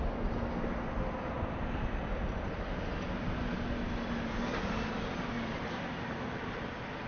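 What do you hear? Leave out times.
Semi trucks' diesel engines and tyres passing close by on the road, one big rig after another.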